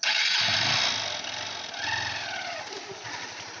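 Motorcycle engine starting suddenly about a quarter second in, loud for about a second, then settling into steady running with a rise and fall in pitch around two seconds in as the bike pulls away.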